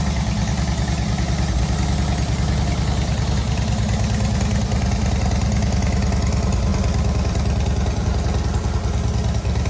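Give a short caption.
Harley-Davidson Breakout's 1690 cc air-cooled V-twin idling steadily.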